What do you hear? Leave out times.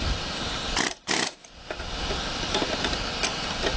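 Pneumatic air hammer with a flat chisel bit hammering on the split steel inner sleeve of a leaf spring bushing, folding its edges over to drive it out of the spring eye. It runs in several short bursts with brief pauses between them.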